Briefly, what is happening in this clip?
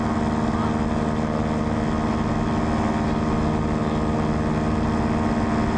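Paramotor engine and propeller running at a constant cruise throttle in flight, a loud, unbroken drone with a steady pitch.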